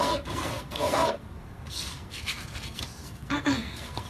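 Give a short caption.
Black felt-tip marker drawn along a ruler on brown paper: two scratchy strokes.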